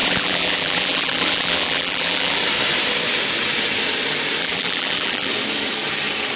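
Ariane 6 rocket at liftoff, its two solid boosters and Vulcain main engine heard as a steady hissing noise that slowly fades as the rocket climbs away.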